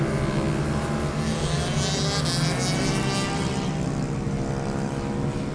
Soundscapes > Other
Supermoto Polish Championship - May 2025 - vol.3 - Racing Circuit "Slomczyn"
Recorded on TASCAM - DR-05X; Field recording on the Slomczyn racetrack near Warsaw, PL; Supermoto Championship;
bike, motorbikes, supermoto, warszawa, tor, moto, championship, smolczyn, motorcycles, racetrack